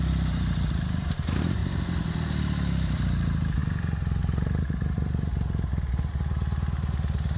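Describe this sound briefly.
Horex Imperator 400 air-cooled parallel-twin engine running at idle.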